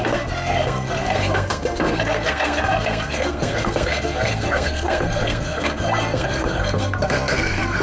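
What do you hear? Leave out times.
A metal spoon stirring tomato sauce in a small stainless steel saucepan: a quick, continuous run of clinks and scrapes against the pot.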